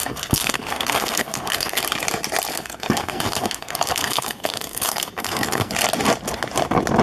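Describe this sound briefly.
Plastic wrapper of a 30-card basketball trading card pack crinkling and crackling continuously as it is handled, torn open and peeled back from the stack of cards.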